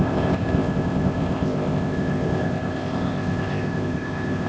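A turbine tour helicopter's engine and rotor running at take-off, heard from inside the cabin. It is a steady, loud roar with constant high whining tones from the turbine on top.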